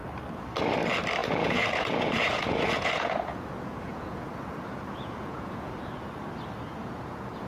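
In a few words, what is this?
leaf blower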